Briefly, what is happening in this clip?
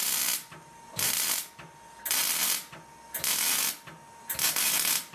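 Electric arc welding on a small steel part in a vise, done in short runs.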